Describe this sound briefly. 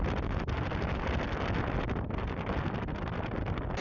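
River rapids rushing over rocks.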